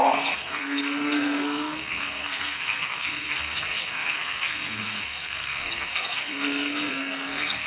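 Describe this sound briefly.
A chorus of calling frogs.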